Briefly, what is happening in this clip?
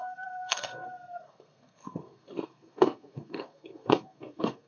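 Crunchy snack chips being bitten and chewed close to the microphone.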